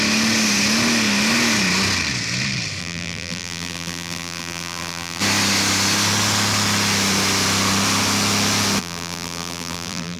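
Modified-class pulling tractor's multiple supercharged engines revving unevenly, dipping briefly a couple of seconds in, then held at full throttle at a steady pitch as it hauls the weight sled. The sound cuts off suddenly near the end.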